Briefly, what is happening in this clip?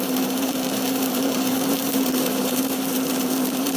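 Stick welding with a 3.2 mm 6013 electrode at 110 amps DC: a steady arc crackle and hiss, with a constant low hum underneath.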